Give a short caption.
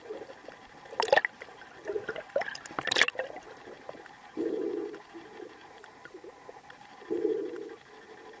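Water sloshing and churning picked up by an underwater camera as a swimmer strokes hard at the surface.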